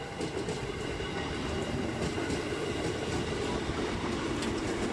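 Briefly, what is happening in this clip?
Electric commuter train passing close by on the track.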